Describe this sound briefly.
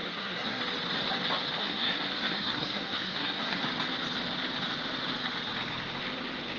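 A heavy vehicle's diesel engine idling steadily under a constant hiss.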